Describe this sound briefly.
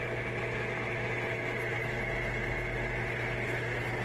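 Jet GH-2280ZX geared-head engine lathe running steadily at a slow spindle speed in threading mode: a constant machine hum and gear whir as the leadscrew turns and drives the carriage along the bed.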